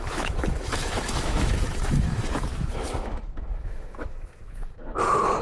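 Dirt bike moving slowly over grassy, bumpy ground: a low rumble with irregular knocks and rustling that thins out about halfway, then a short breathy gust near the end.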